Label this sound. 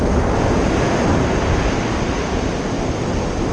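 ocean waves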